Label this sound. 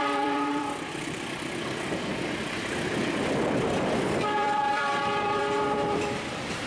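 train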